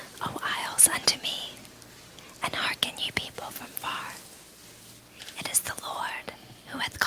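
Whispered speech in several short phrases with brief pauses between them.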